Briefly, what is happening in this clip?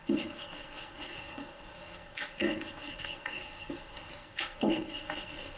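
Wooden rolling pin rolling out a thin sheet of dough on a floured surface: soft rubbing strokes broken by several sharp knocks of wood on the surface.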